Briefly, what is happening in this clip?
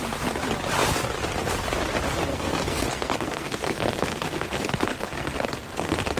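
Steady rain falling on a tent, a dense patter of drops, with rustling fabric as ground sheets and bedding are spread out inside.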